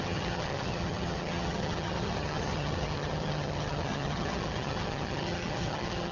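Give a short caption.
Inside the cabin of a moving 2003 Gillig Phantom transit bus: a steady, loud drone of the engine, drivetrain and road noise.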